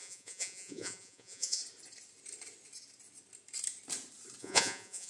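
Small metallic clicks and light scrapes of a double-edge safety razor, a Goodfellas Syntesi, being handled and a Kai blade fitted, with the sharpest clicks about a second in and near the end.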